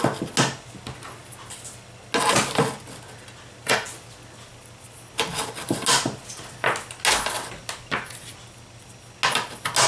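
Ceramic thermoelectric (Peltier) modules being set down and shuffled into place on a metal loaf tin: scattered sharp clicks and taps, some in quick pairs, every second or two.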